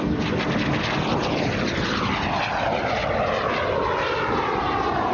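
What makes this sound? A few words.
jet engine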